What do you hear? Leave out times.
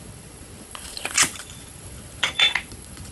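Hands handling slime-making materials: mostly quiet, with scattered sharp clicks and crinkles from plastic cups and packaging.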